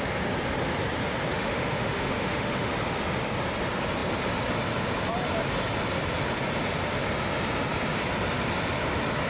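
Cumberland Falls on the Cumberland River: a steady, even rush of water pouring over the falls and through the rapids above them.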